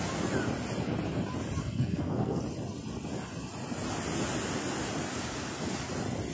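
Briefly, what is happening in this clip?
Small sea waves breaking and washing up a fine-pebble shore, a steady surf with wind buffeting the microphone.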